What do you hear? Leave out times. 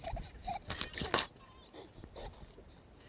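Irregular crunching and rustling of a hiker's footsteps and scrambling over dry leaf litter on a forest slope, with knocks from the swinging handheld camera.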